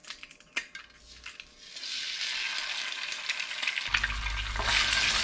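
An egg cracked and dropped into a hot pan with a little cooking oil: a few sharp taps, then sizzling that starts about two seconds in and grows louder.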